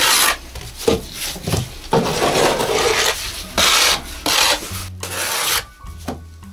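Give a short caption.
Plaster mortar being spread and scraped onto a rough cinder-block wall with a trowel.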